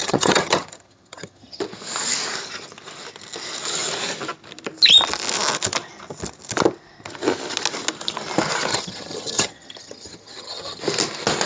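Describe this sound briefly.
Hands struggling to open a cardboard toy box with a clear plastic window: irregular crinkling and rustling of the plastic, tearing, and knocks of handling.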